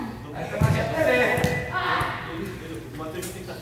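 Soccer ball kicked on indoor artificial turf: two dull thuds about a second apart, echoing in a large hall, among indistinct voices.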